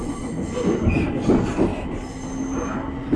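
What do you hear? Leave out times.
Train running on the line: a steady rumble of wheels on rail with irregular knocks and rattles, and a few short high squeals now and then.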